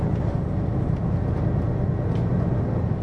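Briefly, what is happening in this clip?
Hino QKG-LV234N3 city bus under way: a steady diesel engine note over road rumble. The note climbs slowly.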